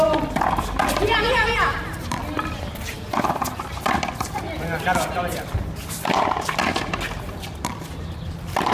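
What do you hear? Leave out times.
Frontenis rally: the hard rubber ball cracking off rackets.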